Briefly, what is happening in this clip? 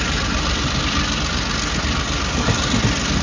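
Diesel locomotive hauling a Taiwan Railways ordinary train, its engine running with a steady heavy rumble as the train pulls out of a station, heard through an open carriage window.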